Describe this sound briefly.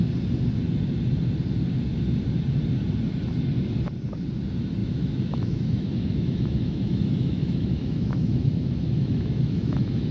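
Steady low rumble inside a jet airliner's cabin during descent: engine and rushing-air noise, with a few faint clicks.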